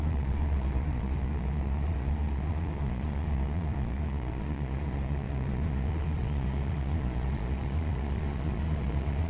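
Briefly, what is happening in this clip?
Freight train's diesel locomotive running with a steady low rumble.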